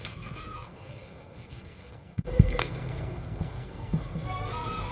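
Writing strokes, a pen scratching in short repeated strokes, with a sharp tap about two and a half seconds in.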